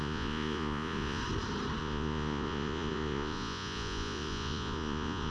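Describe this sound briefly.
Steady drone of a jump plane's engine and airflow at the open door.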